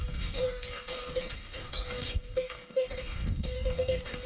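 A metal livestock bell clanking unevenly, two or three strikes a second with a short lull in the middle, over a low rumbling noise.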